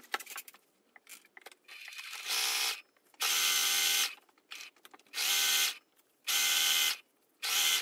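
Electric sewing machine stitching in short runs: about six stretches of steady motor running, each half a second to a second long with brief stops between, beginning about one and a half seconds in. Before that there are only faint clicks and rustles of fabric being handled.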